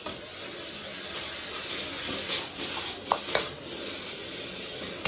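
Spinach and glass noodles sizzling as they are stir-fried and tossed in a steel wok. A few sharp clanks of the metal ladle against the wok come about three seconds in and again near the end.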